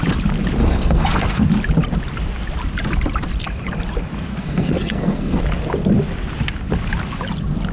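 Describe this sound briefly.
Water lapping against a kayak's hull with wind buffeting the microphone, and scattered light knocks and clicks of gear against the boat.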